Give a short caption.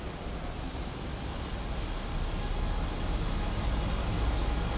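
Busy city road traffic: engines and tyres of buses and cars going by.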